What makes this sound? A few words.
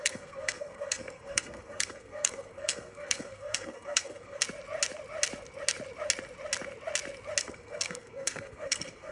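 jump rope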